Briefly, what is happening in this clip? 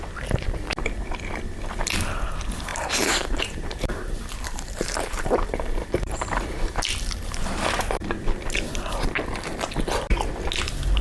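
A man biting and chewing puri soaked in mutton curry close to the microphone: irregular crunches, clicks and mouth sounds of eating.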